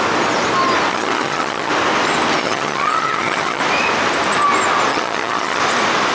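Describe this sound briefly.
Small birds chirping now and then, short rising and falling calls, over a steady faint outdoor hiss.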